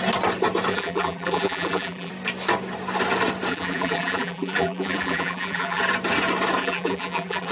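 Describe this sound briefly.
A small stiff brush scrubbing the latches and steel case of a vintage Kennedy machinist's tool box in quick back-and-forth strokes, cleaning off grime. It makes a dense scratchy rasping that pauses briefly and starts again, over a low steady hum.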